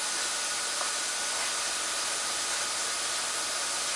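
Machine shop drilling machine running, a steady hiss with a faint high whine, before the drill starts cutting.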